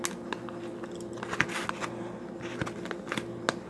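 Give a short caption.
Slime being squished and kneaded by hand inside a clear plastic container, giving irregular small sticky clicks and crackles.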